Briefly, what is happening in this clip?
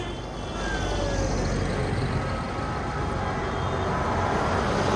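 A procession of tractors driving past one after another, their diesel engines running. Horns toot several times, and later one sounds a short run of falling notes.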